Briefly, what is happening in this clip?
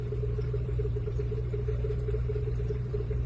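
Aquarium equipment running: a steady hum with a fluttering mid-pitched tone over a haze of bubbling water.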